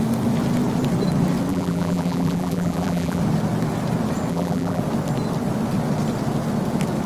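Steady rain falling on wet stone paving, an even hiss with a few faint scattered drop ticks.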